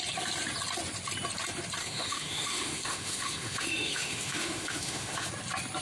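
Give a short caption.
A pig slurping and chewing feed from a metal pot, a faint, irregular run of wet smacks and clicks from its snout in the pot.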